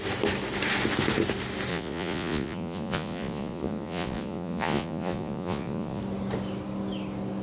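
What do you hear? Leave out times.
Steady low hum of a Miller packaged air-conditioning unit heard through a register.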